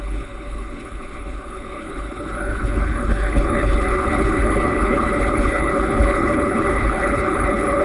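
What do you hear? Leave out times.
Boeing 767 landing heard from the cockpit.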